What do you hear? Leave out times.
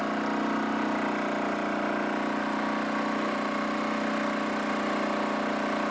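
Holder A12 tractor's air-cooled single-cylinder two-stroke Sachs 600 diesel running steadily under load while cultivating.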